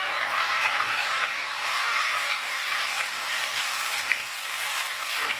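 Ghevar batter deep-frying in hot oil, sizzling and bubbling vigorously: a steady hiss with many small crackles and pops.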